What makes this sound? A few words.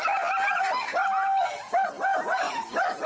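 dog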